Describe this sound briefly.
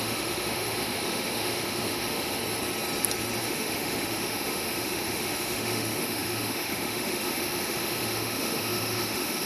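Sotetsu 11000 series electric train standing at a platform, its onboard equipment running with a steady hum and whine over a low, pulsing drone.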